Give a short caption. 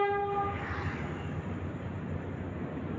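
Philippine National Railways train passing with a steady rumble.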